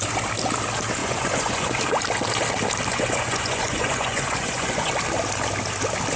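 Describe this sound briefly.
Steady water trickling and splashing in a koi pond, with many small splashes and slurps from koi crowding and gulping at the surface.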